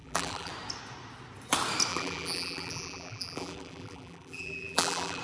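Badminton rackets striking a shuttlecock in a doubles rally: four sharp hits roughly a second and a half apart, the third one softer, each leaving a short echo.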